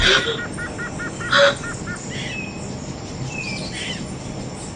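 Forest birdsong ambience: a quick run of about seven short chirps about a second in, then a few faint scattered bird calls. A single sharp hit sounds at the very start.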